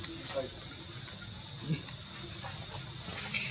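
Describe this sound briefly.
Steady, high-pitched drone of insects, unbroken throughout, with a few faint scattered ticks.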